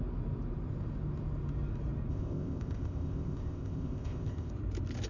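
Steady low rumbling outdoor noise, with a few faint clicks near the end.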